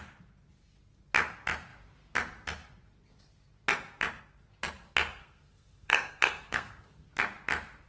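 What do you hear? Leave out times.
A series of sharp knocks at an irregular pace, often in quick pairs, each with a short ringing echo.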